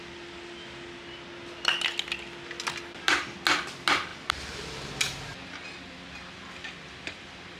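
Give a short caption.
Sharp metallic knocks and clinks of hand tools working on a small electric water pump's metal housing and impeller during disassembly.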